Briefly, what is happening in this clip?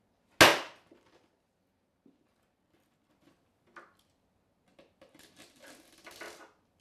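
Scored acrylic (plexiglass) sheet being snapped off over the edge of a clamped steel bar.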